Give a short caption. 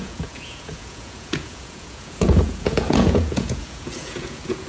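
Scattered clicks, taps and rustles of hands handling electrical wires and small parts, coming in several short clusters.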